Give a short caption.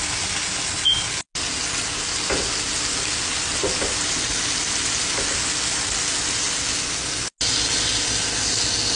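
Food sizzling and frying in a hot pan, a steady hiss, in short clips joined by abrupt cuts.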